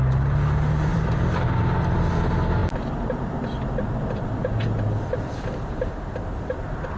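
Car driving, heard from inside the cabin: a steady low engine and road drone that drops abruptly about three seconds in, followed by quieter road noise with a light regular ticking about three times a second.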